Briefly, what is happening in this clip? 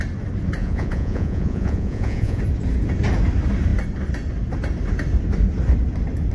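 Union Pacific freight train's cars rolling past: a steady heavy rumble of steel wheels on rail, with irregular sharp clicks and clacks as the wheels cross rail joints.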